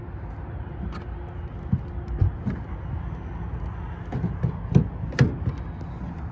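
Clicks and knocks of a Tesla Supercharger charging connector being unplugged from the car's charge port and handled, a few around two seconds in and a cluster around four to five seconds in, over a steady low hum.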